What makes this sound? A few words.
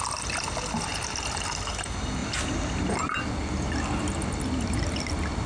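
pouring liquid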